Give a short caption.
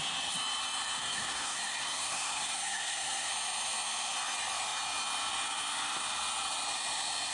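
Handheld hot-air blower running steadily, drying a freshly cleaned leather cushion.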